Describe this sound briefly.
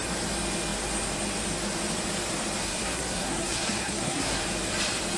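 Steady mechanical drone of a vehicle's engine heard from inside.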